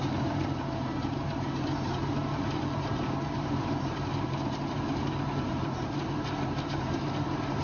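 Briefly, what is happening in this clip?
Heavy vehicle engine running steadily.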